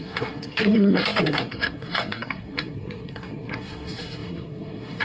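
A string of small, irregular plastic clicks and taps from hands handling the anaesthesia machine's breathing-circuit hoses and connectors, thinning out after the first couple of seconds.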